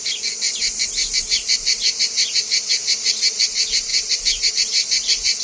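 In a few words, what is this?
cricket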